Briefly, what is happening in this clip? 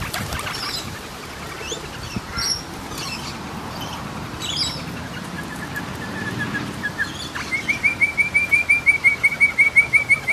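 Feral rock pigeons flapping in to land and pecking at a pile of mixed seed on bare ground, with wingbeats and beak clicks.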